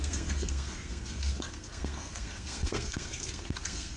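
Pigs eating watermelon scraps on a concrete floor: scattered short crunches and clicks of chewing and trotters, coming more often in the second half.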